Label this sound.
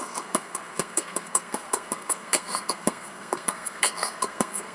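mouth clicks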